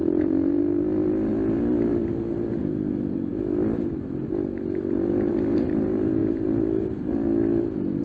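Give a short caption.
Enduro dirt bike engine, heard from the rider's own bike, revving up and down as it climbs a rough dirt trail.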